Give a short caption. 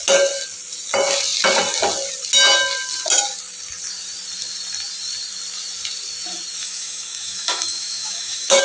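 Metal spatula stirring okra and onions in a metal kadai, clinking and scraping against the pan in runs of quick strokes over a steady sizzle of frying.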